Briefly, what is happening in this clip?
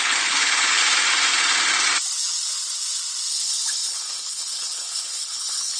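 Silvercrest SSMS 600 W hand blender running with its wire whisk attachment, beating egg whites into stiff foam in a stainless steel bowl: a steady motor whir with a hiss.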